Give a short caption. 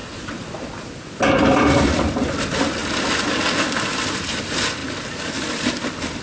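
Rustling and shuffling in straw bedding as a newborn calf too weak to stand struggles at its mother's udder.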